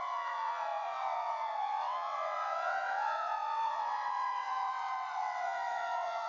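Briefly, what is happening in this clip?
Several fire engine sirens wailing at once and out of step, their rising and falling tones overlapping in a dense chorus.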